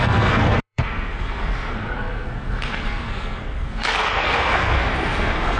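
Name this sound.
whistle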